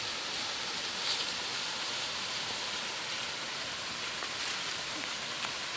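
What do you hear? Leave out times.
Small waterfall splashing steadily into a rock pool.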